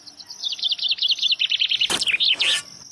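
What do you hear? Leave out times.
Insects chirping in a steady, pulsing high trill.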